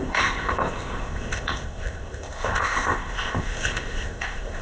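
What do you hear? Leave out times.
Pages of a paper sketchbook being turned and handled: short, faint paper rustles and taps.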